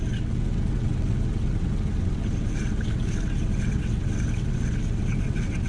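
Toyota Camry engine idling steadily, running on its alternator alone with the battery disconnected. Over it comes repeated scratching from a terminal-cleaner wire brush scrubbing inside the battery cable clamp, mostly in the second half.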